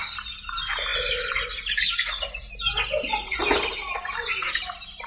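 A brood of young Sonali-breed chicks cheeping: many short, high chirps overlapping, with one louder call about two seconds in.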